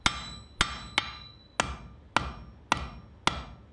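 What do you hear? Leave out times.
Blacksmith's hammer beating a red-hot steel bar on an anvil.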